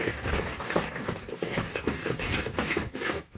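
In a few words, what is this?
stirring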